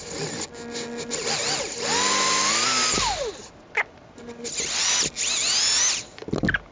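Handheld power drill with a 10 mm bit boring into a solid wooden ball. The motor runs in two main bursts, its whine rising as it speeds up and dropping as it stops, with a few shorter bursts and clicks between.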